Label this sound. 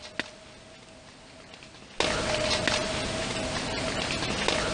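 distant drone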